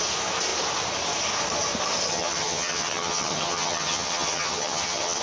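Heavy rain falling steadily, a constant hiss with a few light taps scattered through it.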